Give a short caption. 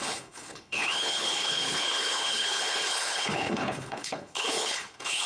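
Cordless drill working into a van's metal door panel, running in several bursts with a steady high whine.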